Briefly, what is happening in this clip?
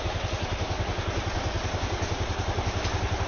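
Motorcycle engine idling steadily under heavy rain, with the hiss of the rain and occasional sharp ticks of drops.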